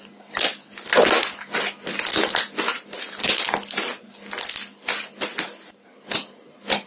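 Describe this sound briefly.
Fluffy slime made from toothpaste and Fevicol PVA glue being squeezed, kneaded and poked by fingers: a run of sharp, sticky clicks and pops as air pockets burst.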